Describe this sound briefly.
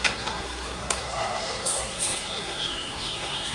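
A few faint, short metal clicks as the steering knuckle of a Suzuki Karimun Estilo's front suspension is handled and pulled free of the strut. Faint bird chirps are heard in the background.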